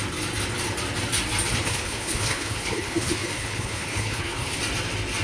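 Hay bale elevator running: a steady low motor hum with the mechanical rattle of the conveyor chain as it carries a bale up the incline.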